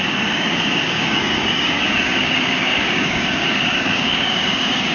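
Handheld electric hair dryer blowing steadily as it dries a German Shepherd's wet coat after a bath.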